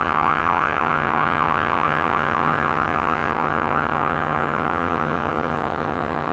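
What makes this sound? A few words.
siren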